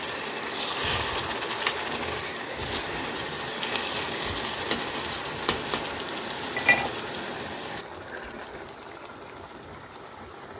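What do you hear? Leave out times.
Onion, tomato and parsley sauce sizzling and bubbling in a stainless steel frying pan, a steady hiss with a few clinks of a plastic spatula against the pan as it is stirred.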